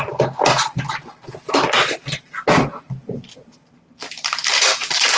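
Hockey card pack wrappers crinkling and tearing as packs are opened, in short irregular crackles, with a denser run of crinkling about four and a half seconds in.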